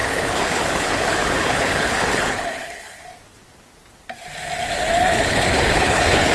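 New radial interior blower motor for a Mercedes-Benz W212 E-Class, running on the bench with a steady whirr of its fan wheel. It dies away to near silence about three seconds in; a click follows about a second later and the motor spins back up with a rising whine, then runs steadily.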